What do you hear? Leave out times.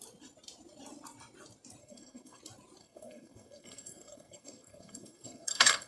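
Camp cooking sounds.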